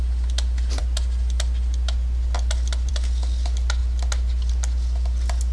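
Light, irregular clicks and taps of a stylus writing on a tablet, a few per second, over a steady low hum.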